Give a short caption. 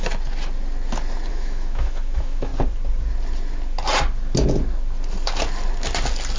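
Cardboard trading-card boxes handled with gloved hands.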